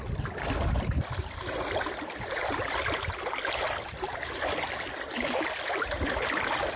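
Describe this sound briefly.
Small waves lapping and splashing irregularly against the water's edge.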